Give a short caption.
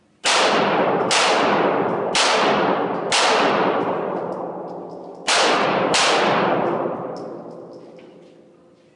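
Handgun fired in three strings.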